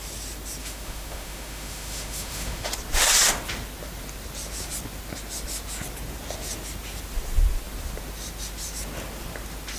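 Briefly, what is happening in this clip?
Soft rubbing and scraping of a plastic rolling pin pressed and dragged against sugarpaste icing on a cake, with a few faint knocks.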